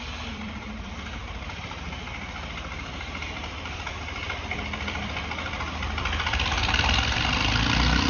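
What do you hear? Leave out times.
Swaraj 855 tractor diesel engines running hard.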